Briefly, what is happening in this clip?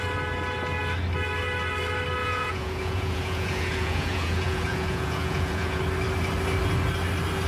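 A vehicle's engine and road noise droning steadily inside the cabin at highway speed.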